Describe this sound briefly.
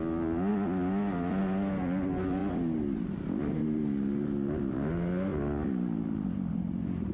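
Motocross dirt bike engine, heard close up from the bike, revving hard and falling back over and over as the throttle is worked and gears are shifted.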